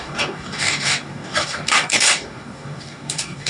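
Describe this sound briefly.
Plastic packets of crayons and gel pens being handled and opened: wrappers crinkling in short bursts with light clicks.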